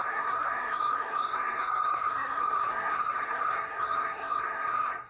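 Recording of Sputnik 1's radio beacon played over loudspeakers: a single-pitch beep repeating rapidly and evenly over a hiss of radio static. It cuts off suddenly near the end.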